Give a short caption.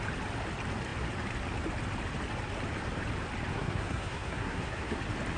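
Heavy mountain stream: fast water rushing and splashing over rocks in a steady, unbroken roar.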